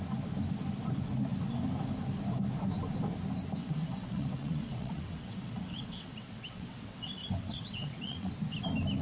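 Woodland songbirds singing: a short, fast trill of repeated high notes about two and a half seconds in, then a run of short, scattered chirps near the end, over a steady low rumble.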